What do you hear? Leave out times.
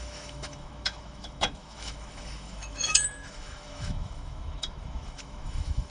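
Metal hand tools clinking and tapping against a steering track rod end: a 6 mm Allen key is fitted into the ball-joint stud and a 22 mm spanner is put on its nylock nut. Scattered sharp clicks.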